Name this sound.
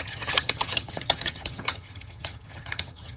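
paper packaging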